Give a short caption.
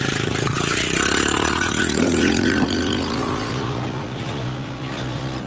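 Pit bike engine being ridden, its pitch rising and falling again and again as the throttle opens and closes, heard from a camera on the rider's helmet, with scattered knocks and rattles.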